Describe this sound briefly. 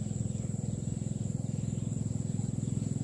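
Birds chirping with scattered clicks over a steady high insect tone.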